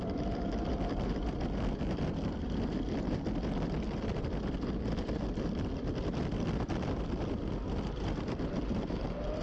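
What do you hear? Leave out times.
Continuous rushing wind and rolling noise on the microphone of a camera travelling along a paved path. A faint whine slowly rises in pitch a few times.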